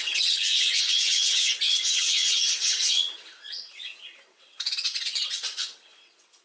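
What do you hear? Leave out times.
A flock of budgerigars chattering and warbling in a continuous stream of high-pitched chirps.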